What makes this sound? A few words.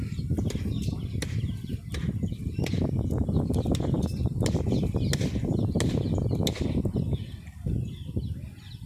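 footsteps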